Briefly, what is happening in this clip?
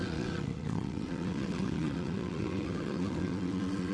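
Dirt bike engine running while riding a trail, its pitch rising and falling with the throttle.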